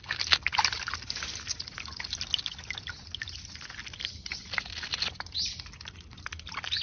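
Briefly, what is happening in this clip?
Call ducks dabbling in a shallow tub of water and biting at cabbage leaves: small splashes and sloshing water with many irregular bill clicks.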